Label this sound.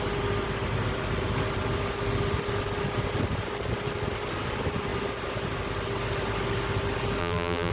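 excavator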